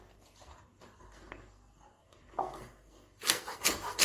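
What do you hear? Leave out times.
Chef's knife chopping green pea pods on a wooden cutting board.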